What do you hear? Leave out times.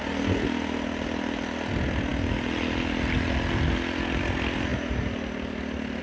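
Rusi RFi175 motorcycle engine running steadily under way, with wind buffeting the microphone.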